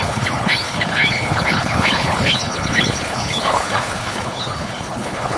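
Small waves lapping and washing over pebbles at the water's edge, with a quick run of short, high bird chirps during the first half.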